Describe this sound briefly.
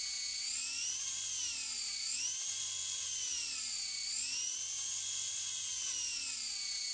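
Caliber 120 micro RC helicopter with a brushless main motor spinning up on the bench.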